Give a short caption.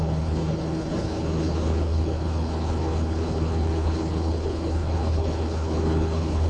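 Single-engine light aircraft's piston engine and propeller running at takeoff power, a loud steady drone through the takeoff roll and into the climb.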